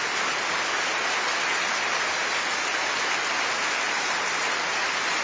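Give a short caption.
Audience applauding in a concert hall: dense, steady clapping.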